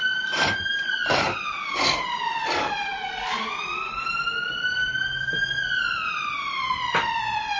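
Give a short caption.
Emergency vehicle siren wailing.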